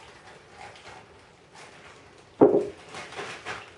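Thin plastic bag rustling and crinkling as cream is poured into it and the bag is handled, with one short, sharper knock about two and a half seconds in.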